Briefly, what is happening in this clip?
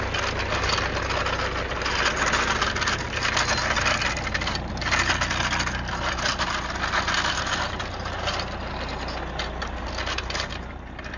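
Blue low-profile floor jack dragged by its handle over gravel, its wheels crunching and rattling on the stones, over a steady low hum.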